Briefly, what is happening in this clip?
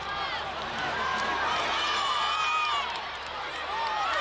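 Rugby stadium crowd shouting and cheering, many voices overlapping close to the microphone.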